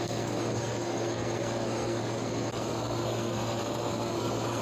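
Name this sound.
background noise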